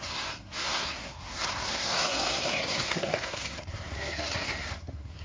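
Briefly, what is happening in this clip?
Small electric RC pickup truck driving over loose gravel and dirt: its motor running and its tyres crunching and scraping on the stones.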